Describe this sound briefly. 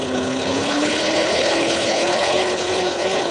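Big-block V8 of a Ford 4x4 pulling truck revving: its pitch climbs, wavers.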